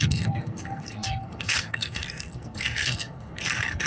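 Inline skate wheels rasping faintly on rough asphalt in short, irregular scrapes, one with each unsteady stride of a beginner skater.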